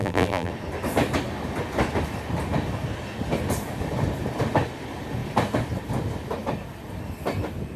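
Passenger train running on the track, heard from an open coach door: a steady rumble of the wheels with irregular sharp clacks and knocks as they pass over the rails.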